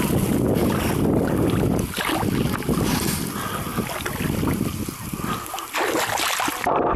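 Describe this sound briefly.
Sea water sloshing and splashing over a camera held at the surface, with wind on the microphone.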